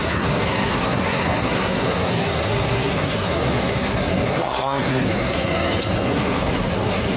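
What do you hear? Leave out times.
Diesel bus engines idling at a bus terminus: a loud, steady low hum with traffic noise.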